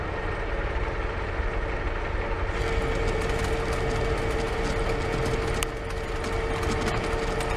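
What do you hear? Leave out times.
Metal lathe running and turning a round steel part with a carbide insert tool: a steady motor and gear whine under the hiss of the cut.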